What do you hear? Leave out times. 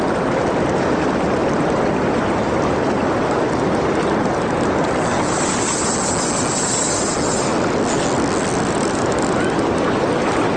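Steady rushing of fast, choppy river water below a low dam.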